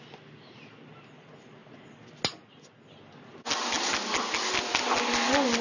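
Hand-tool work on the engine: a single sharp click, then, from about three and a half seconds in, a quick even run of clicks, about five a second, over a low steady hum.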